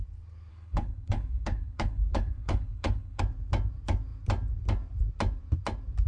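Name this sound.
hammer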